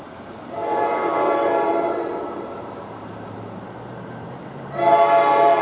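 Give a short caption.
An approaching NJ Transit train's multi-chime air horn, a Nathan K5LA, sounding for the grade crossing.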